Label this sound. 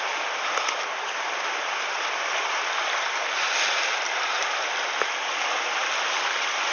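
waves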